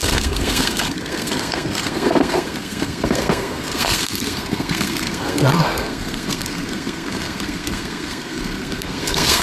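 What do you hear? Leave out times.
Gloved hands rustling dry brush and twigs, with scattered knocks and clicks against a wooden mink box as a 120 Conibear body-grip trap is set inside it.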